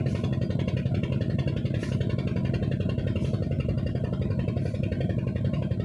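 A small engine running steadily at an even speed, a low drone with a fast, even pulse.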